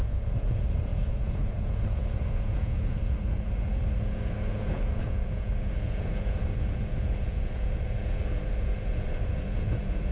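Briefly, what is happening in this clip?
Motorcycle engine running at a steady cruise, its note easing slowly lower over the stretch, under heavy low wind rumble on the microphone.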